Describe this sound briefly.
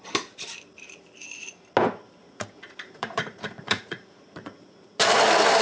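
Dried cherry tomatoes clattering and tapping into a Mr. Coffee electric blade grinder.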